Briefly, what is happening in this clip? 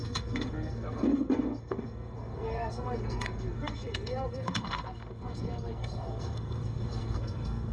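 Small metal scrap being handled by hand: scattered clinks and knocks of metal parts, with a few sharper clanks, over a steady low mechanical hum.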